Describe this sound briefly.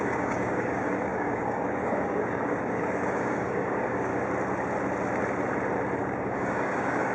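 A boat's engine running steadily, under a continuous rush of wind and water.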